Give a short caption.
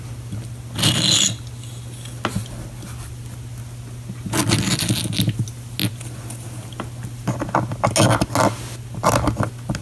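3D-printed plastic puzzle pieces and lattice boxes being handled: short scrapes and light clicks in irregular bursts as pieces are slid out of the box and set down.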